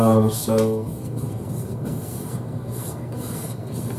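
Paintbrush rubbing acrylic paint across a stretched canvas in soft scrubbing strokes.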